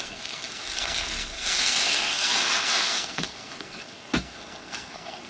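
Rustling of a bundle of freshly pulled lemongrass stalks being handled and laid down on dirt, then a single sharp thump a little later, the loudest sound.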